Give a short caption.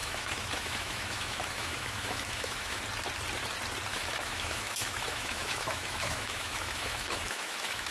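Steady forest rain falling, an even hiss of drops on leaves, with scattered sharp clicks.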